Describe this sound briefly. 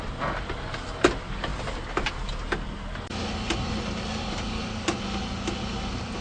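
Inside the cab of a 1992 Daihatsu Hijet S83P mini truck on a rough trail: its 660cc carbureted three-cylinder engine running rough, with short knocks and clatters from the truck as it goes over bumps.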